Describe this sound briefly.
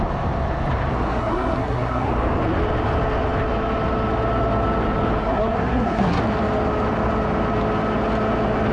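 Red feed mixer wagon running as it unloads feed out of its side discharge chute into a feed bunk.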